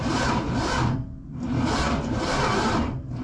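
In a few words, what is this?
car starter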